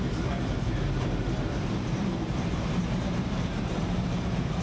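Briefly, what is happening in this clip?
A car engine idling with a steady, loud low rumble, with voices behind it.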